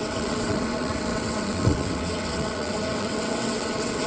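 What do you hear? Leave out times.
High-pressure water blasting on a steel ship deck to strip rust: the jet hisses and sprays steadily over the steady hum of the blasting pump's engine.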